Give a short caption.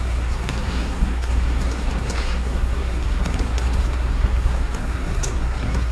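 Typing on a computer keyboard: irregular clusters of key clicks over a steady low hum.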